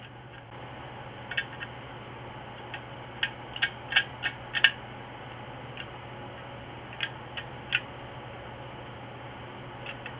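Sharp metallic clicks and knocks from a 1980 Yamaha SR500 muffler's end cap and perforated inner tube being handled and fitted together. They come in a quick run of about six a little after three seconds in, with a few more scattered before and after.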